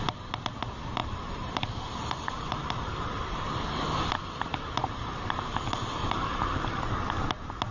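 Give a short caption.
Riding noise from a bicycle on the road: wind and tyre rumble with many irregular sharp clicks and rattles throughout.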